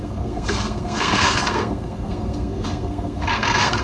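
Fabric rubbing and scraping as it is handled and bound with rubber bands for firecracker tie-dye, in three short swishes with a couple of faint ticks between them.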